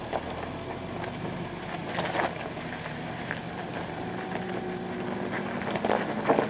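Suzuki Jimny engine running steadily at low revs as it crawls up a rocky track, with stones crunching and clicking under the tyres, the crunching growing louder near the end.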